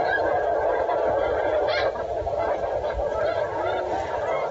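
A continuous din of many geese honking and cackling together, a little quieter after about two seconds.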